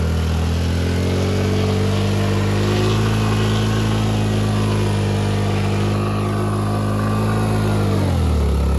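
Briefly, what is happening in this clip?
Honda Activa scooter engine revved hard and held at high revs, straining to drive the scooter out of deep mud.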